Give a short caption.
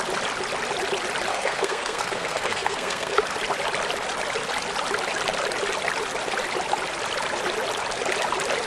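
Running water: a steady, even rush with fine crackle, unchanging throughout.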